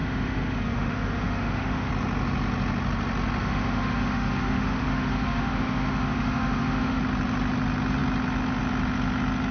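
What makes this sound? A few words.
tractor engine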